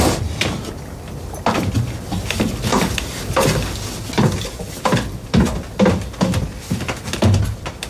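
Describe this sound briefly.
A series of irregular wooden clunks and knocks as a boat cabin's door and hatch are opened and a man on crutches clatters down wooden steps into the cabin.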